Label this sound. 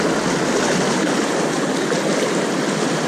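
sea waves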